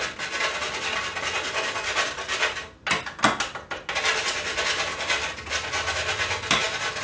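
Whole nutmeg grated on a stainless steel box grater: a steady rasping scrape, broken by a short pause about two and a half seconds in, with a sharp knock near the end.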